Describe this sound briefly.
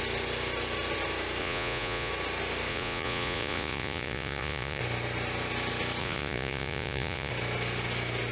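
Petrol engine of a 12-inch swingblade sawmill running steadily as its circular blade saws along a log.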